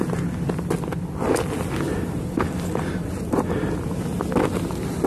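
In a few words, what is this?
footsteps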